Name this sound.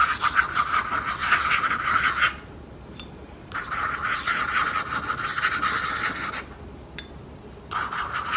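pen nib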